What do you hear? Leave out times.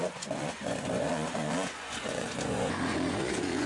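Enduro dirt bike engines revving up and down over and over as riders work the throttle over rocky trail, pitch rising and dropping with each burst.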